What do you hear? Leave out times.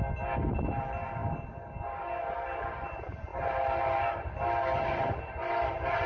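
Amtrak GE Genesis diesel locomotive sounding its air horn for the crossing in a run of blasts.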